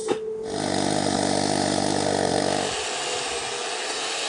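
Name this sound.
welding arc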